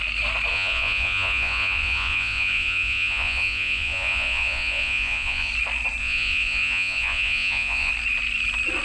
Shuishang Ln., Puli Township, Nantou County - Various frogs chirping
Frogs chirping, Ecological pool, Various frogs chirping, Goose calls
Puli Township, 華龍巷164號